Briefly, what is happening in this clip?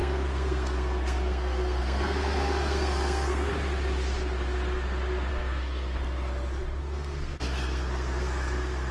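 Diesel engine of heavy earthmoving equipment running steadily with a constant low drone.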